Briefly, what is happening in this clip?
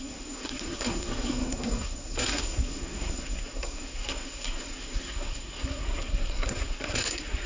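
Niner EMD 9 hardtail mountain bike ridden fast over dirt singletrack: wind buffeting the camera microphone, tyre rumble, and the bike rattling over the rough trail, with several sharp knocks as it hits bumps.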